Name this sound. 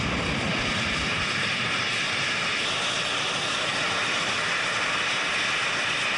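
turboprop airplane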